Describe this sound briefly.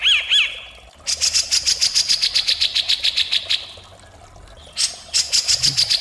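Grey-cheeked bulbul (cucak jenggot) calling in long runs of very rapid, rough rattling notes, the coarse 'mbeset' call.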